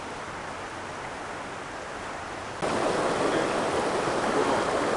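Steady rush of flowing water: a quieter stream at first, then about three seconds in a sudden step up to the louder, fuller rush of river rapids.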